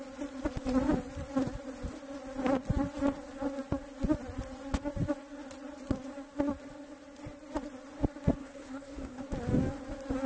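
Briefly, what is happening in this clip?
A mass of honeybees buzzing around an opened hive, a steady, even hum. Scattered knocks and clicks from the hive parts being handled sound over it.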